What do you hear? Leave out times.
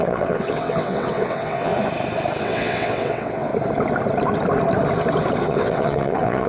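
Scuba diver breathing through a regulator underwater.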